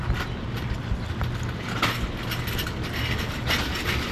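Cargo van driving slowly, heard from inside the cab: a steady low engine and road rumble with scattered knocks and rattles.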